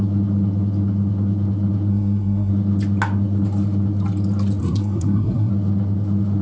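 Electric potter's wheel running with a steady motor hum, with wet squishing of hands and slip on the spinning clay as the rim of a tall vase is straightened. There is a light click about two and a half seconds in.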